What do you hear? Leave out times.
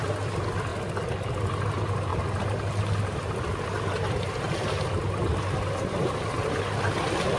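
Evinrude 225 outboard motor idling steadily, a constant low hum with a fainter higher drone over a haze of wind and water noise.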